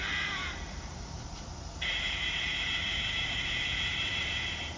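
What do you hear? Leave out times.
Steady road and engine noise of a car cruising on an expressway, heard from inside.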